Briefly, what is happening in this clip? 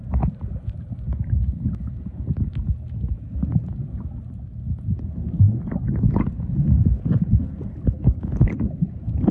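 Muffled underwater noise picked up by a submerged microphone: a low rumble of moving water with many irregular knocks.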